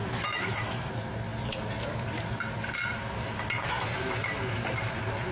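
Oyster shells clicking and scraping against a china plate as raw oysters are handled, a scatter of sharp clicks over a steady low hum and hiss.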